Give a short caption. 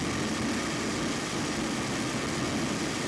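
The nine Aeon 1 engines of a Terran 1 rocket first stage firing together in a ground static fire test, a loud, steady rocket roar.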